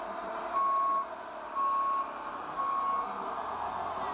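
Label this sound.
reversing beeper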